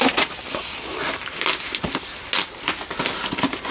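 Tissue-paper wrapping rustling and crinkling as hands pull it apart, with a handful of sharper crackles at irregular moments.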